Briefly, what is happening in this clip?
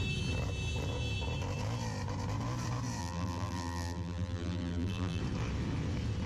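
Many motorcycle engines idling and revving up and down around a slow-moving column of motorcycles, over the steady low drone of one engine running close by.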